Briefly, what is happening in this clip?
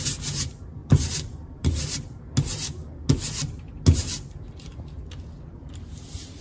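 Hand ink roller (brayer) worked back and forth through printing ink on a glass slab, a hissing rasp with each stroke.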